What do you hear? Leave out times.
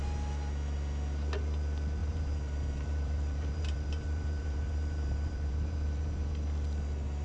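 Kubota BX25's three-cylinder diesel engine running steadily under load while the backhoe digs, with a few sharp clicks and several short high squeaks.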